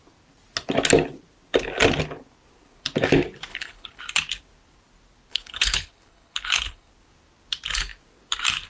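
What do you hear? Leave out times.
LEGO bricks and Technic parts being handled, pulled apart and pressed together: irregular clusters of small plastic clicks and rattles with short pauses between.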